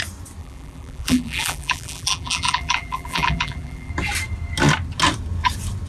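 Light, irregular clicks and taps of a hand tool and flashlight against the exposed gears and shaft splines of a motorcycle engine with its sump off, starting about half a second in and coming thick and fast in the middle.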